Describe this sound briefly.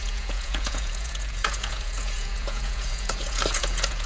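A wooden spoon stirring a thick beef and tomato wet fry in a metal pot.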